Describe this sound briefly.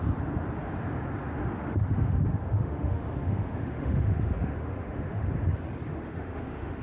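Road traffic noise, a low rumble that swells and fades, with wind buffeting the microphone.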